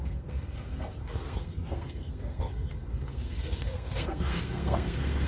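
A chicken clucking: short calls about every half second, over a steady low rumble.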